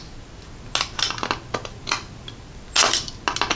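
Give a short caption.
Eclipse 900-215 hand-held punch-and-die nibbler punching through the wall of a plastic enclosure: a string of sharp, irregularly spaced clicks, one for each squeeze of the handles, some coming close together in pairs.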